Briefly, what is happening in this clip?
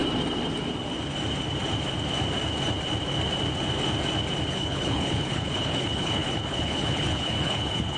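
Railway coach wheels squealing on a curve.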